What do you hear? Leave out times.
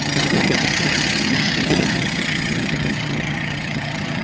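Engine of a tracked amphibious all-terrain vehicle running steadily as it swims, its tracks churning the water, with several short louder bursts of noise along the way.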